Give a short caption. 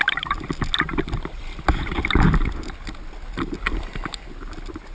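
Lake water splashing and sloshing against a GoPro's underwater housing at the surface.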